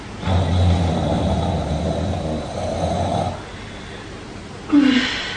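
A woman groaning with effort during side-lying leg raises: one long, low, raspy groan starting about half a second in and lasting about three seconds, then a short, louder vocal sound with a falling pitch near the end.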